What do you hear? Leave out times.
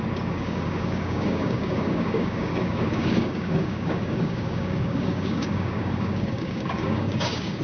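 Ford 8000 truck's Caterpillar diesel engine running while the truck drives, heard from inside the cab, with scattered rattles and ticks.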